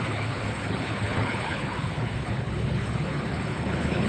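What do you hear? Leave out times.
Steady low rumble of vehicle traffic.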